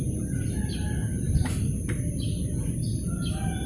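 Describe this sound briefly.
Small birds chirping in short, repeated calls over steady low background noise.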